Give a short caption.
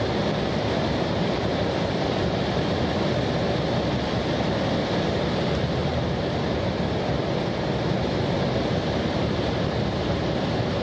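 Steady cabin noise of a jet airliner in flight: an even, unchanging rumble and hiss of airflow and engines heard from inside the cabin.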